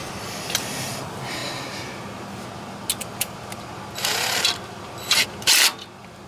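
Cordless driver with a socket run in a few short bursts on a clutch pressure plate's bolts, with sharp metal clicks just before, over a steady low hum.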